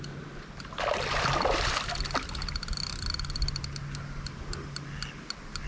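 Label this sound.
fish splash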